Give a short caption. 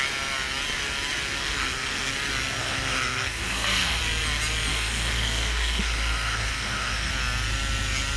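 Worx WX739 MakerX brushless rotary tool running at its lowest speed, a felt polishing wheel buffing a metal ring with polishing paste. Its steady whine wavers up and down in pitch as the wheel is pressed against the metal.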